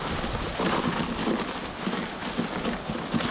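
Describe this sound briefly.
Wind buffeting the microphone, with rustling and a few plastic knocks as a fish is put into a small plastic cooler.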